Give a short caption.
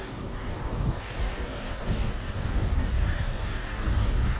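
Riding noise from a Begode A2 electric unicycle: wind on the microphone and tyre rumble over brick paving, with a thin whine that wavers up and down with speed.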